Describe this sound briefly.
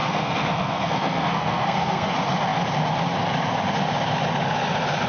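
Steam locomotive hauling a passenger train, working hard with heavy exhaust. It grows louder as it comes near.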